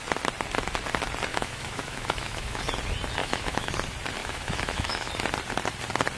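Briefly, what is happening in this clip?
Heavy, torrential rain pouring down onto waterlogged fields and standing water: a steady, dense patter of countless drops.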